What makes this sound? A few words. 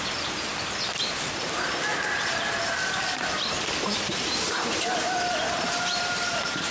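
chicken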